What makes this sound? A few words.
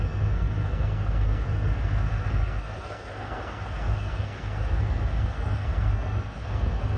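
vehicle horn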